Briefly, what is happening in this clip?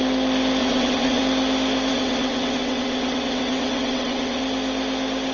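Lidl Parkside PKZ 80 C5 compact piston air compressor switched on and running continuously with a loud, steady hum.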